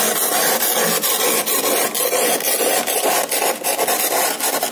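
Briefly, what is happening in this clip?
A metal utensil scraping thick frost off a freezer's upper wall in rapid, rasping strokes.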